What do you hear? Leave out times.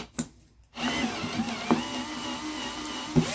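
Bosch cordless drill running a Helicoil kit drill bit into a float-bowl screw hole of a Suzuki GT750 carburetor, opening the hole out for a thread insert. There is a short burst of the motor.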